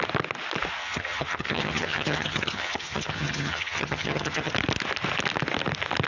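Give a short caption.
Heavy typhoon rain pouring down in a dense, crackling patter. Gusts of wind buffet the microphone in low rumbling swells that come and go.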